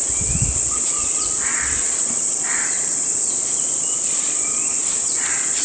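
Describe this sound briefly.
Steady high-pitched drone of an insect chorus.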